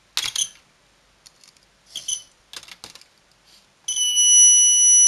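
Small clicks of alligator-clip leads and circuit-kit parts being handled. About four seconds in, the alarm horn sounds: a loud, steady, high-pitched buzzing tone lasting just over a second, then cutting off sharply. The horn goes off with a 100-ohm resistor in place of the tripwire, a failure: the circuit only holds the alarm off at about 0 ohms.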